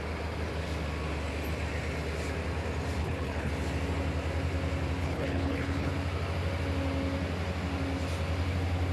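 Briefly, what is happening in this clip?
Diesel engine of a loaded Hino 500 truck labouring as it climbs a steep hairpin bend.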